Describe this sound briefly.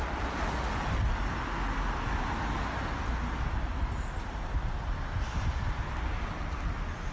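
Double-decker bus passing close by in street traffic.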